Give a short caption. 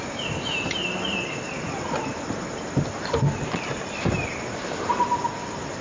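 Forest ambience.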